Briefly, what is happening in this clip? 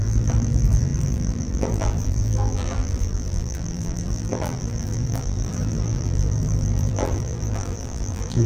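Night insects chirping in a steady, unbroken high trill.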